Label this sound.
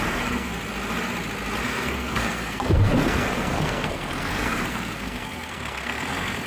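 vehicle horn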